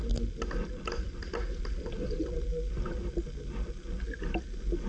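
Muffled underwater sound picked up with the camera held below the surface: a low rumble of moving water with scattered small clicks and crackles.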